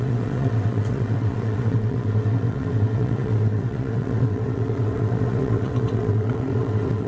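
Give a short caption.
Exhaust fan of a laboratory fume hood running with a steady low hum and rush of air, unchanging throughout.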